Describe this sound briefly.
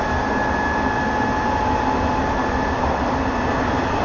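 Hanshin 1000 series electric train running: a steady rumble of wheels on rail under a whine from the traction motors that drifts slowly in pitch.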